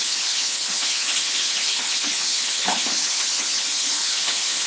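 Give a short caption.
Pelmeni frying in oil in a pan: a steady sizzle as they are stirred with a wooden spatula.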